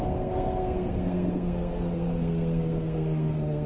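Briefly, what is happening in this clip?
BMW S1000RR inline-four engine and exhaust under way, heard from the rider's seat. The pitch rises and falls several times as the throttle opens and closes through the gears.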